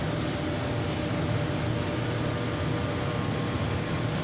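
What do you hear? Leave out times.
Fish-processing machinery running.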